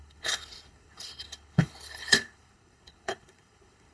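Handling noise from motorcycle fork parts being moved on a cloth: a few short rustles and sharp knocks, the loudest two knocks close together about two seconds in, then a last small click.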